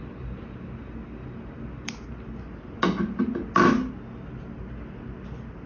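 Handling noise from a hand on the devices: a sharp click about two seconds in, then about a second of knocks and rubbing, loudest near the four-second mark, over quiet room tone.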